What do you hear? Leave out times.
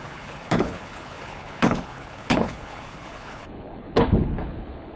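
Water sloshing and splashing in an iron wok as a cow's foot is scrubbed under a running hose.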